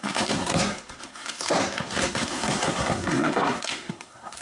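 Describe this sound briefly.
Cardboard shipping box being opened by hand: packing tape slit and torn, and the flaps crinkling and scraping as they are pulled back, in irregular bursts with several sharp rips.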